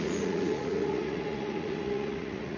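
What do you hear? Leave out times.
Passenger coaches rolling slowly past on the rails, drawn by an ÖBB class 2070 diesel locomotive, with a steady rumble and wheel squeal.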